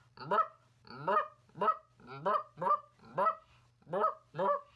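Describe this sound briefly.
A man calling Canada geese with his mouth and cupped hands, no call in use.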